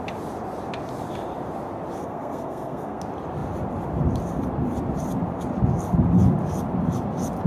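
Thunder rumbling in irregular low surges that begin about three and a half seconds in and are loudest near the end, over a steady background hiss. Scattered light ticks run through the middle.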